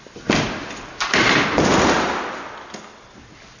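A sharp knock, then a quick run of thumps and knocks, the last one trailing off into a fading clatter over about a second.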